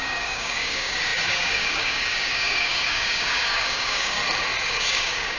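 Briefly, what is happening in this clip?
Steady background noise of a large indoor hall, an even hiss-like hum with no distinct event standing out.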